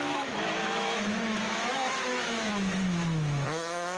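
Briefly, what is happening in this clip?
Rally car engines driven hard through a bend one after another, first a Ford Escort Mk1, later a Peugeot 106 and a Citroën C2. Each engine's pitch climbs under full throttle and drops sharply on lifts and downshifts. The sound changes abruptly several times as one car gives way to the next.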